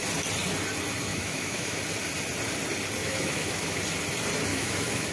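Petrol station fuel dispenser running steadily as petrol is pumped through the nozzle into a motorcycle's tank, with a constant low hum.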